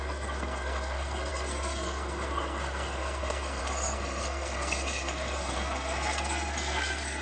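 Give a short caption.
Mini bulldozer's engine running steadily with a deep drone. A wavering high-pitched whine and scattered clanks sound over it.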